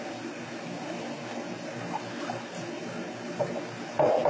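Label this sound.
water pump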